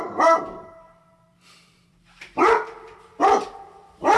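A dog barking: two quick barks, a pause, then three single barks about a second apart.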